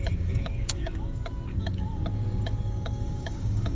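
A Ford car's turn-signal indicator ticking steadily in an even rhythm, heard inside the cabin over a low engine and road hum as the car makes a right turn.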